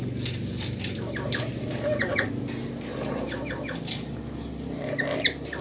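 Black-capped lories giving short, high squeaks and chirps, a few at a time, with small clicks, over a steady low hum.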